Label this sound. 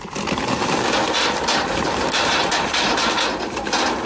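charcoal briquettes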